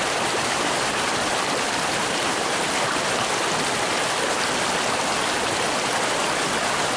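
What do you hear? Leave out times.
Steady running water of a small stream, an even rushing with no breaks.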